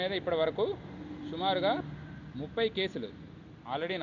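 Speech only: a man talking in short phrases with brief pauses between them.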